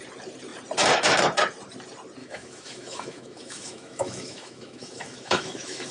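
A stirring utensil knocking and scraping against a nonstick saucepan as a roux is stirred: a quick run of four or five knocks about half a second in, then a lighter knock and one sharp knock later on.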